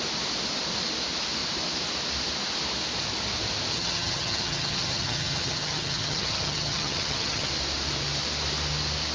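Steady, even rush of water spilling into a canal from a small weir or side inflow, a constant hiss with no breaks.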